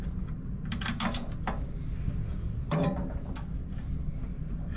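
Small metal parts clinking and knocking as a grinder's burr holder and its screws are handled and fitted. There are a few light clicks about a second in, one sharp ringing clink about three seconds in, and more faint ticks near the end.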